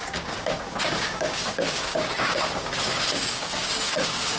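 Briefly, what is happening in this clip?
Wooden pestle pounding in a wooden mortar.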